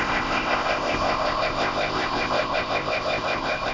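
Portable high-pressure PCP compressor running under load, its pump working in a fast, even pulse with the cooling fan going, as it fills a PCP air rifle's reservoir. Quite loud.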